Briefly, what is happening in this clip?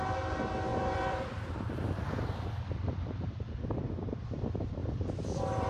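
Diesel locomotive air horn sounding a multi-note chord in the grade-crossing pattern: long, long, short, long.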